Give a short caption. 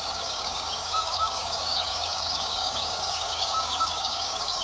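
Open-country ambience of dense, continuous high birdsong.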